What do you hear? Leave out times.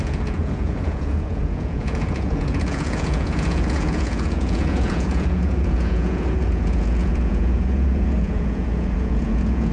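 Interior running noise of a 2008 Optare Solo M950 midibus on the move: a deep steady rumble from the diesel engine and road, with the engine note rising slowly as the bus gathers speed.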